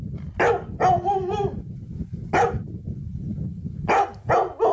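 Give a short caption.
A dog barking repeatedly in quick runs of three to six barks, with short pauses between the runs.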